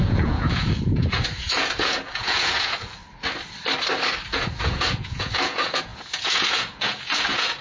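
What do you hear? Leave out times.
Push broom with plastic bristles sweeping grit and scraps across concrete in many short, irregular scraping strokes.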